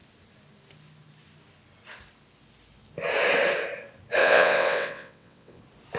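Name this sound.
breathing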